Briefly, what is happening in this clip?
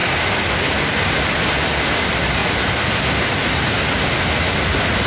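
Steady rushing of a waterfall, with white water pouring over rocky cascades.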